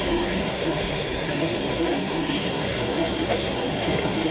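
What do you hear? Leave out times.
Bee vacuum running steadily, its hose drawing bees off a freshly cut piece of comb.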